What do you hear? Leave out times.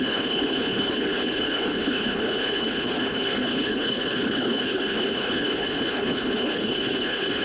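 NOVETE VT-DH003 handheld vacuum cleaner running steadily: a constant motor whine of several pitches over a rush of air.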